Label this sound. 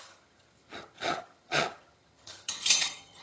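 cordless drill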